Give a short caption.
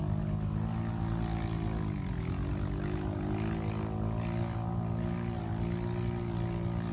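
ATV engine running steadily as it pulls through deep muddy water. Its pitch sags and recovers a few times.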